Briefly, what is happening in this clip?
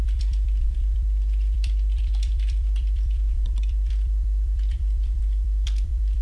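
Computer keyboard typing: irregular key clicks in short runs, with a few pauses. Under it runs a loud, steady low hum.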